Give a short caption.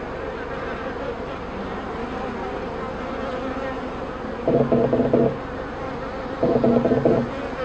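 Honeybees from a package colony humming steadily around an open top-bar hive.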